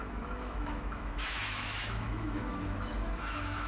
Cra., Medellín, Antioquia, Colombia - Universidad de Medellín, odontología
Descripción
Sonido tónico: Agua fluyendo, música de ambiente
Señal sonora: Utensilio dental, intervención odontólogo
Micrófono dinámico (Celular)
Altura 1 metro
Duración 3:11
Grabado por Luis Miguel Henao y Daniel Zuluaga